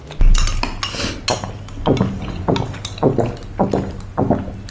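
A string of short clinks and light knocks from dishes, cutlery and a drinking glass being handled.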